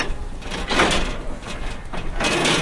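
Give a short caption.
A forklift's engine running.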